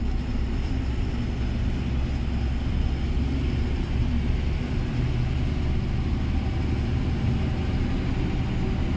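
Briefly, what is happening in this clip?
Truck's diesel engine running steadily while the truck drives on, heard from inside the cab together with road noise; the sound is a loud, even low rumble with a faint steady whine above it.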